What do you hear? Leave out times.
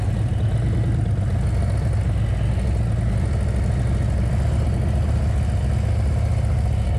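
Harley-Davidson V-twin motorcycle engine running steadily, a deep low-pitched drone.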